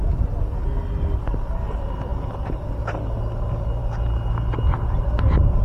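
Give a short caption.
Low rumbling wind noise on a body-worn action camera's microphone.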